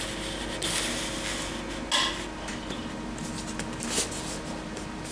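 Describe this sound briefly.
Hands handling and turning a cardboard product box: faint rubbing and sliding with a few light taps.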